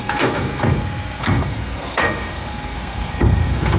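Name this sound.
aluminium profile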